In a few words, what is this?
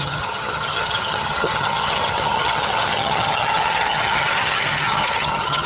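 model steam locomotive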